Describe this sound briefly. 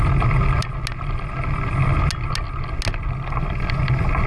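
A ride along a rough dirt track heard from a vehicle-mounted action camera: a steady low rumble with frequent sharp clicks and rattles as the mount jolts over bumps.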